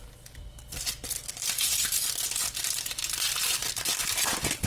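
Shiny foil wrapper of an O-Pee-Chee hockey card pack crinkling and tearing as it is ripped open by hand, starting about a second in.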